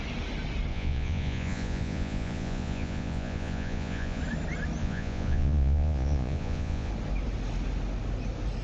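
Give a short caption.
Harbour ferry's diesel engine running with a steady low hum.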